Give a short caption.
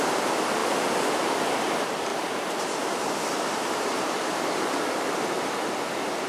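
Sea surf washing steadily on a sandy beach, a continuous rushing that swells and eases slowly.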